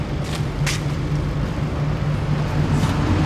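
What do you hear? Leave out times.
Steady low engine hum, with a few short hisses over it.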